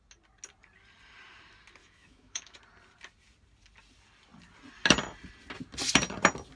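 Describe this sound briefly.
Irregular knocks, clicks and clatter of tools and metal parts being handled at a workbench.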